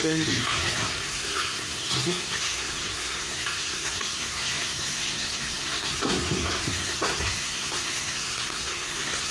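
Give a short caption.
Floured tarpon pieces frying in oil in a pan: a steady sizzle and crackle.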